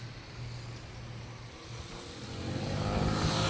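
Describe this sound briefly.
Road traffic.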